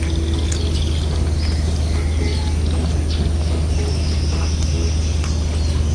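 A cat chewing dry biscuit pieces, with scattered sharp crunches over a steady low hum.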